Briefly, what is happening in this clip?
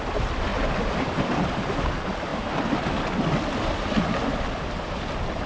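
Sea waves washing onto the shore.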